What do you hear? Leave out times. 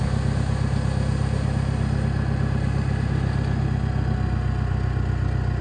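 LPG engine of a Clark C500-55 forklift running steadily at idle.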